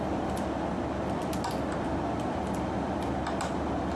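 Light, sparse clicks of a Metal Build Gundam action figure's stiff joints and parts being worked by hand, a handful of single clicks with two close together near the end, over low room noise.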